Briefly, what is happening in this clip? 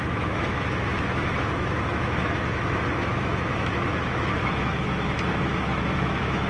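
Steady drone of a tractor-trailer's engine and tyres heard from inside the cab.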